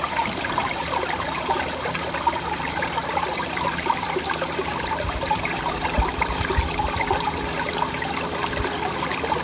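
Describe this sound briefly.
Water trickling steadily down a ribbed stone water wall and splashing onto pebbles at its foot.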